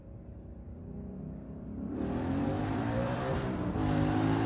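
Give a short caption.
Ford Mustang Boss 302's 5.0-litre V8 with its side-pipe resonators removed, accelerating at wide open throttle. The exhaust is first heard faintly in the distance.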